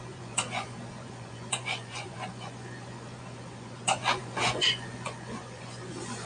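Computer mouse button clicks while dragging items in software. Single sharp clicks come about a second and one and a half seconds in, then a quick group of three around four to five seconds, the last the loudest, over a faint steady low hum.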